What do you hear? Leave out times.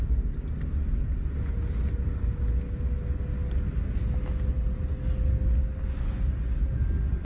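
Suburban electric train in motion, heard from inside the carriage: a steady low rumble of the wheels and running gear. Over it, a faint electric motor whine rises slowly in pitch as the train gathers speed, with occasional sharp clicks.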